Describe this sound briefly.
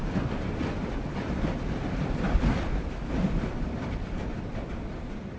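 Steady low rumble of a car ferry under way, with water washing along the hull.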